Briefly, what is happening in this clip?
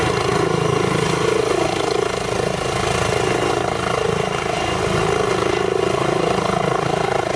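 Airbus H135 rescue helicopter's twin turbines and main rotor running at take-off power as it lifts off the pad, hovers and climbs away.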